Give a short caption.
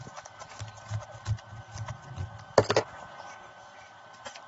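Scissors snipping through thin cardboard: a run of faint cuts and small ticks.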